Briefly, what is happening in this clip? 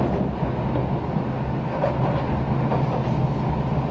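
SMRT C151 metro train, built by Kawasaki Heavy Industries, heard from inside the carriage as it pulls out of a station. The running noise of wheels on rail and traction motors grows louder as the train picks up speed.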